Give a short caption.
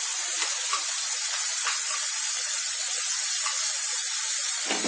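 Onions, tomato, green chillies and herbs sizzling in hot oil in a metal kadai, a steady high hiss, with ginger-garlic paste just added.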